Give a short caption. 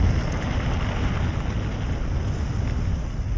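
Wind buffeting the helmet-camera microphone as a mountain bike rolls fast down a dirt singletrack, with the tyres' rolling noise on the dirt and a few short clicks and rattles from the bike.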